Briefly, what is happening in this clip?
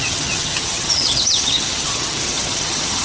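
Outdoor ambience.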